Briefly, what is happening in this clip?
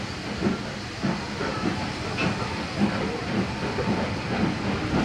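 Steam locomotive pulling a train of passenger coaches away from the platform: steady hiss of steam, with the coaches rolling past close by and their wheels giving irregular clicks and knocks on the track.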